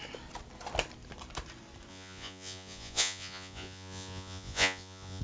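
Cardboard slipcover sliding off a plastic Blu-ray case, then the case handled and set down on a cloth-covered table: scattered light scrapes and clicks, the sharpest about two and a half seconds in.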